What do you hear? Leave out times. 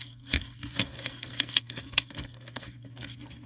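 Hands working open a boxed trading-card collection: irregular taps, clicks and scrapes of cardboard and plastic packaging.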